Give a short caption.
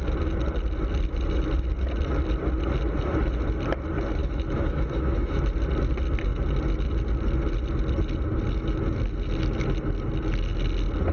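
Steady low wind rumble buffeting the microphone of a handlebar-mounted camera on a fast bicycle descent, with a few faint clicks.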